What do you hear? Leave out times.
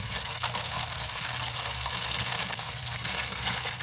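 Shower water spraying steadily onto long wet hair, a continuous even hiss.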